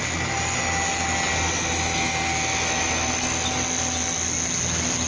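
Radio-controlled HobbyZone Super Cub LP floatplane in flight, its electric motor and propeller making a steady buzzing hum.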